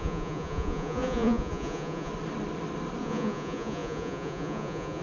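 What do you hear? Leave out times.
Honeybees buzzing as they fly in and out past the hive entrance, the buzz wavering in pitch and swelling as single bees pass close.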